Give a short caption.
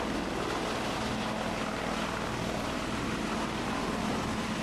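Eurocopter EC130 helicopter, turbine engine and rotor running steadily and loudly at close range as it hovers and lifts away from the pad.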